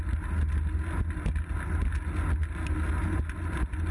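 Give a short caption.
Steady low rumble of wind and road vibration picked up by a seat-post-mounted GoPro Hero 2 on a moving bicycle, with scattered small knocks from the road surface.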